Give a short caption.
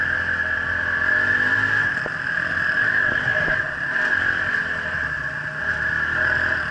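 Dirt bike engine running and rising and falling with the throttle on a rough forest trail, heard close with a steady hiss from a rider-mounted camera.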